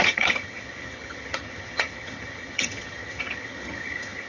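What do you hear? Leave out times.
USB cables and their cardboard packaging being handled.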